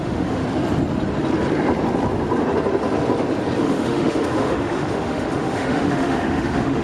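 Vintage tram with a string of trailer cars rolling slowly past, its wheels running on the rails with a steady noise.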